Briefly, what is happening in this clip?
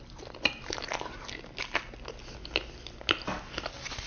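Close-miked eating of fruit and sweets: irregular wet biting and chewing, with sharp mouth clicks and smacks.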